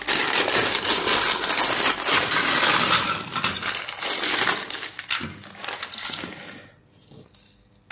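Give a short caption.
Clear plastic zip-lock bag crinkling as hands rummage through it for spare parts.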